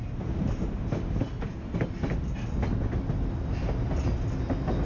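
White Pass & Yukon Route narrow-gauge passenger train running, heard from aboard a coach: a steady low rumble with irregular clicks and knocks of the wheels over the rails.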